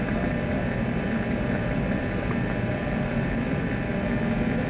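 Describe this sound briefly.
Steady electrical hum and hiss from a badly working microphone line, with no other sound standing out.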